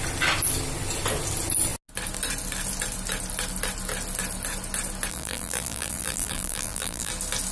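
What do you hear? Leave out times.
Crumb-coated fish fillet shallow-frying in hot oil in a pan, sizzling and crackling steadily.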